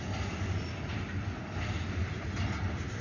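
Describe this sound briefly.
Freight train of covered hopper cars and gondolas rolling past over a grade crossing: a steady rumble of wheels on rail with an occasional sharp clack.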